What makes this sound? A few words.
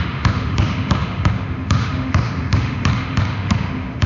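basketball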